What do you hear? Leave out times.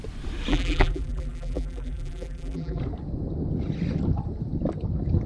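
Low rumble of wind and water against a jet ski.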